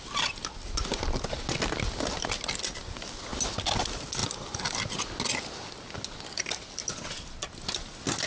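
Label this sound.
carabiners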